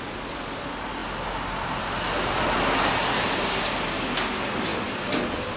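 Road-vehicle noise swells to a peak and fades over about three seconds, as a vehicle passing by would. A few short sharp clicks follow near the end.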